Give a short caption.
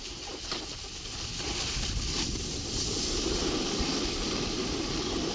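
Wind buffeting the GoPro microphone, a low rumble that surges and eases as the rider's speed changes, over the scraping hiss of sliding down packed, groomed snow.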